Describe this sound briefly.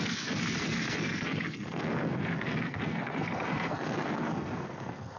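Sustained battle gunfire.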